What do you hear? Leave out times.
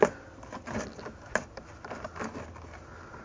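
Plastic airbox top cover being worked down onto the air box housing by hand: scattered clicks, taps and light scraping.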